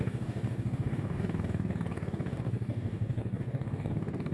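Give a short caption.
Exhaust of a Royal Enfield Classic 500 EFI's single-cylinder four-stroke engine thumping steadily on the move, recorded from just above the exhaust.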